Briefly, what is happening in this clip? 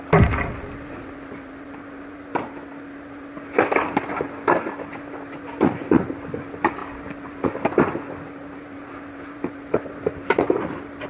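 Tennis rally.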